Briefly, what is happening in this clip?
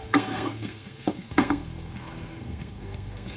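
Spatula stirring green chillies and tomatoes in a nonstick frying pan, a quick irregular run of knocks and scrapes against the pan over the sizzle of frying.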